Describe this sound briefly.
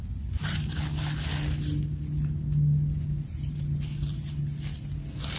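Leaf litter rustling and crackling as a gloved hand picks mushrooms from the forest floor, with a few short crackles.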